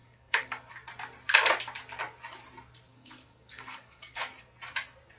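Hands handling a boxed bobblehead and its cardboard-and-plastic packaging on a tabletop: a string of light clicks, taps and rustles, the loudest cluster about one and a half seconds in, then single clicks spaced about half a second apart.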